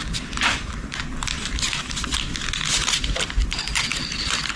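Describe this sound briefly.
Folded origami paper rustling and crinkling as flaps are tucked into one another and pressed by hand, with many small crisp crackles.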